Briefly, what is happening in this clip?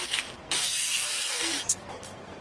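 A hand ratchet turning bolts in several short rasping bursts.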